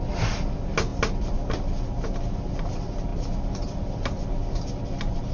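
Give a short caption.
Baseball trading cards being handled and flipped through by hand: soft scattered clicks and slides of card against card. A few dull knocks.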